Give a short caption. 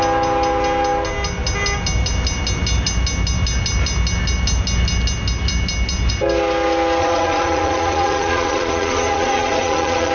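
BNSF GE ES44DC diesel locomotive leading an intermodal freight train on approach: a continuous low rumble of engine and wheels.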